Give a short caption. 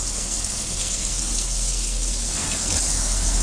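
Shower running: a steady hiss of water spraying down onto the stall floor.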